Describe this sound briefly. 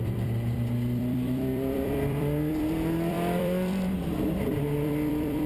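Toyota AE86 Corolla race car's engine heard from inside the cockpit under racing load.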